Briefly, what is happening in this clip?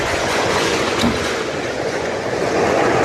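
Heavy rain mixed with hail pouring down in a steady rush, with a few sharper single hits.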